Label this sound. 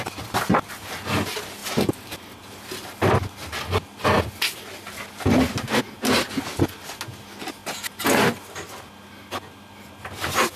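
table saw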